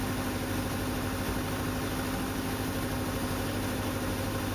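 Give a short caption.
Cessna 152's four-cylinder Lycoming O-235 engine and propeller droning steadily, heard inside the cockpit during a landing approach. The pitch wavers slightly now and then.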